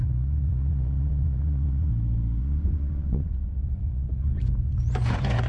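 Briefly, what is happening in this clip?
Kubota KX057-4 excavator's diesel engine running steadily under hydraulic load while its log-splitter attachment grabs and positions a log.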